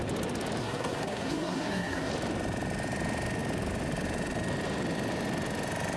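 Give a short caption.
Small fishing boat's engine running steadily, mixed with wind and sea noise.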